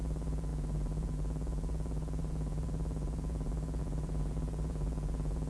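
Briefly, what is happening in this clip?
A steady low hum with a faint hiss over it, unchanging, with no sound from the filmed scene: the empty soundtrack of a silent film transfer.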